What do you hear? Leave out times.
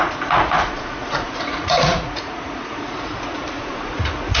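Clicks and knocks of a plastic electric shower unit being worked free of a tiled wall and lifted off, with a few light clicks early.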